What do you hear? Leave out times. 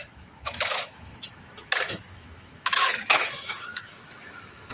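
Skateboard wheels rolling and scraping on pavement.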